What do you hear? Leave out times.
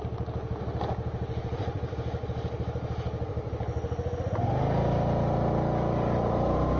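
Motor scooter engine idling steadily.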